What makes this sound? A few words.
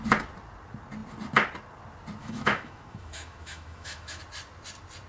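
knife chopping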